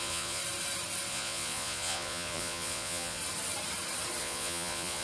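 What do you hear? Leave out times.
Sawmill bandsaw running and cutting lengthwise through a teak log as the carriage feeds it: a steady mechanical noise.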